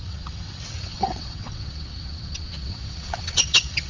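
A macaque eating a mango, with a few short, sharp mouth clicks. Two of them come close together near the end and are the loudest. Under them run a thin, steady high tone and a low rumble.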